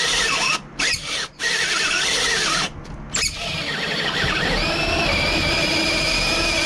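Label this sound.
drill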